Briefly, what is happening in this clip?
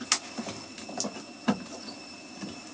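Short clicks and knocks of power-cable plugs being handled and pushed into the sockets of stacked Pylontech US2000 battery modules while jumper cables are fitted between them. The clicks come scattered.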